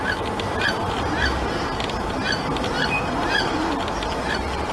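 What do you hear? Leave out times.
Female wood duck calling.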